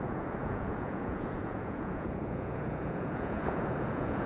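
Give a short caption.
Ocean surf washing up the beach as a steady rush, with wind buffeting the microphone.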